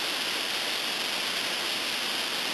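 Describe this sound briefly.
Mountain waterfall swollen with peak snowmelt runoff, whitewater pouring down rock in a steady, unbroken rush.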